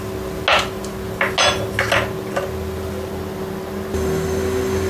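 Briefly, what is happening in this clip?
Sharp metal clinks and knocks of a spoon and a small stainless steel pot.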